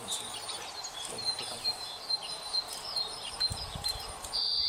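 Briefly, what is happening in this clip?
Birds calling.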